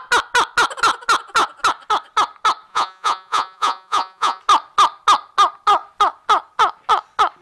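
A man laughing hard and uncontrollably: a long, unbroken run of short, high, falling bursts, close to four a second.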